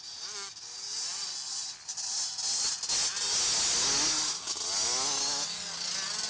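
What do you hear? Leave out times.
KTM two-stroke motocross bikes running hard on sand, their engines revving up and down in repeated rising and falling wails as the riders accelerate and shift.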